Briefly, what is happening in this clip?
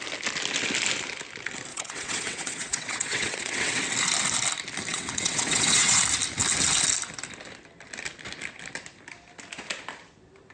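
Crinkling of a plastic bag of dry bow-tie pasta as it is handled and the pasta is poured into a pot of boiling water.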